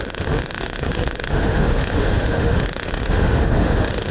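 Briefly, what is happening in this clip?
Continuous rattling of a camera strapped to a road bike's seatpost, shaken by the road surface on a fast descent, over a steady rush of wind on the microphone.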